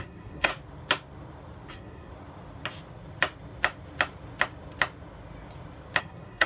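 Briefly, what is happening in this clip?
A kitchen knife slicing garlic cloves thinly on a cutting board.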